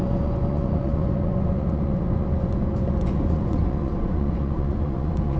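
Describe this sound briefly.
MAN NG 313 articulated city bus standing with its engine idling steadily, a steady whine riding over the engine note. A few light clicks a little after the quarter mark.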